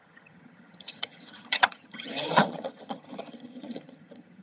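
Bungee launch of a model flying wing: sharp clicks and knocks begin about a second in, followed by a short louder rush of noise, as the plane leaves the rail and ends up down on the grass instead of flying.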